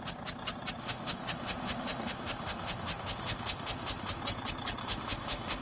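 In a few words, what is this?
diesel engine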